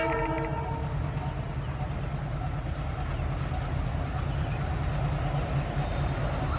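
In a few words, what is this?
diesel locomotive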